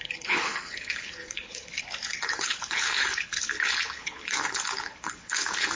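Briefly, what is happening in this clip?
Water poured into a plastic funnel, splashing and trickling unevenly down the fill pipe as the cooling-water tank of a diode laser machine is filled.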